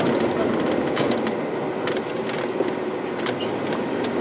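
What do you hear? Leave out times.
Road and engine noise inside the cabin of an Audi A4 Avant TDI, a diesel estate, while driving.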